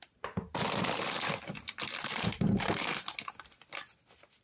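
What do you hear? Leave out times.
Thin white paper wrapped around a cheese puff being unwrapped and torn by hand, rustling and crinkling in short bouts.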